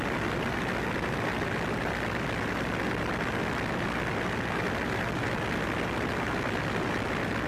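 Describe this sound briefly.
MWfly B25L 150 hp aircraft engine and propeller running steadily at flight power in a BushCaddy R80, heard close with rushing airflow.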